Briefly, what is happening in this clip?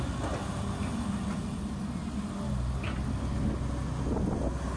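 Caterpillar 312B hydraulic excavator's diesel engine running steadily as it digs and loads, with a few sharp clanks.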